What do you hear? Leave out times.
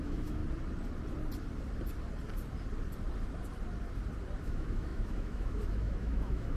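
Street ambience: a steady low rumble of road traffic from the multi-lane road alongside, with a few faint ticks over it.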